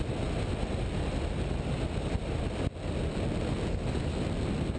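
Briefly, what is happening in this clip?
Steady airflow rushing over the microphone of a camera mounted on a hang glider in flight, a loud, unbroken wind noise.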